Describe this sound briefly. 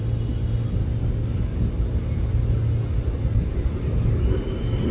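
Tokyo Metro 6000 series electric commuter train approaching slowly, a steady low rumble with a held low hum underneath.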